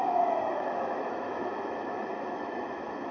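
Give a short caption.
Emergency vehicle siren wailing.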